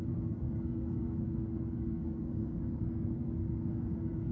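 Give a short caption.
Airliner cabin noise heard from a window seat during the climb: a steady, loud drone of engines and airflow with a low rumble and a couple of constant humming tones.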